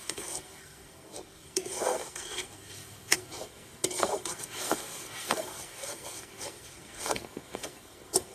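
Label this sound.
ladle stirring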